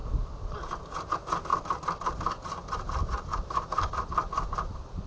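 Ratchet wrench clicking rapidly, about seven clicks a second for some four seconds, then stopping, with low wind rumble on the microphone underneath.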